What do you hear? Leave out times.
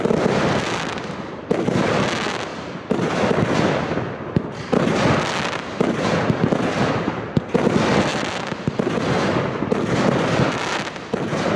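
Fireworks display: aerial fireworks launching and bursting in rapid, nearly unbroken succession, many sharp bangs overlapping, with a few brief lulls.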